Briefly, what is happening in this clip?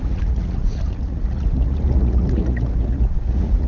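Wind buffeting the microphone: a loud, gusting low rumble, with a few faint ticks over it.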